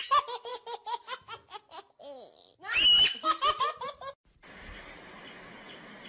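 High-pitched human laughter: a shrill squeal, then a rapid run of giggles, repeated twice.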